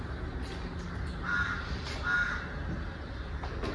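A bird calling twice in the background, two short calls less than a second apart near the middle, over a steady low hum.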